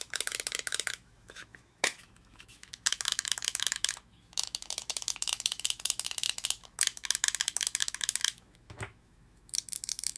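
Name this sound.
fingernail tapping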